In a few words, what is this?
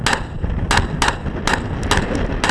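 gunshots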